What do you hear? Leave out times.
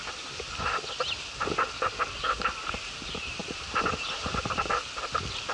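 Footsteps of someone walking on an outdoor path: irregular light crunches and knocks, with a few faint high chirps.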